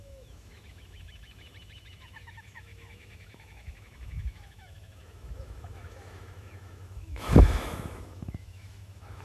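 Birds calling in the background: a few short chirps, then a fast trill lasting a few seconds. A steady low rumble runs underneath, and a short loud thump comes about seven seconds in.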